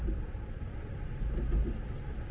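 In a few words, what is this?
hand tools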